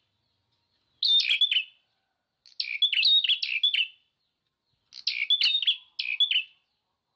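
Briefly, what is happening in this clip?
Caged prenjak klawu, a small Indonesian warbler, singing vigorously.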